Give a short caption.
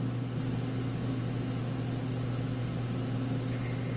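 Steady low machine hum with a hiss inside a human-centrifuge gondola while it is still at rest at 1 G, before the arm starts turning.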